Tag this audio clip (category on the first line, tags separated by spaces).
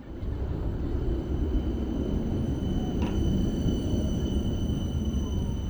Sound effects > Vehicles
tram rail vehicle